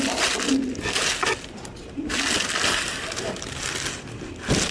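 Plastic courier mailer bag crinkling and rustling as it is handled, in uneven stretches with a few sharp crackles.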